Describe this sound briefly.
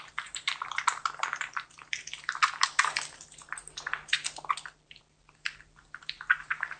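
A young kitten suckling milk from a nursing bottle: faint, rapid wet clicks and smacks at the nipple.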